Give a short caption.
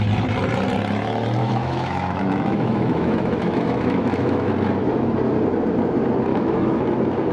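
Engine of a 1960s Turismo Carretera racing coupe (cupecita) run hard on track.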